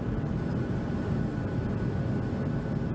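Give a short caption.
Steady in-flight cabin noise of a Boeing 737-700 heard from a window seat over the wing: its CFM56-7B engines and the rushing air make an even low rumble, with a thin steady tone above it.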